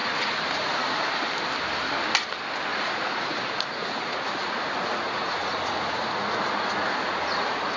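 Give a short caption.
Steady hiss of street traffic and tyres on a wide city road heard while walking.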